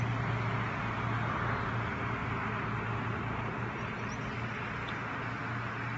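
Steady low engine hum with a hiss, slowly fading: a motor vehicle passing at a distance.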